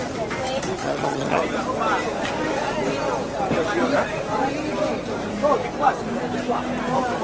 Roma, Porta Portese, sunday market
Sunday market at Porta Portese is basically divided into two sections that strech along two diverging streets. On the first, on Via Portuense, mainly new non-cotton clothes and other plastic products of ecologically doubtful origin are on offer. On the second, on Via degli Orti di Trastevere, there are wooden frames with and without faded photographs, rusty candelabres, and vestimentary leftovers of by-gone eras to be found. The recording was made on the first.